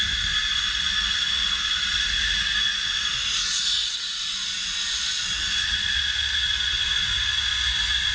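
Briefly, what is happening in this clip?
Zip-line trolley pulleys running fast along the steel cable, giving a steady high whine.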